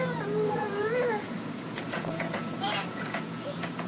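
A baby's whiny vocalizing: two drawn-out, wavering cries in the first second and a half, followed by a few light taps and clicks and a short squeak.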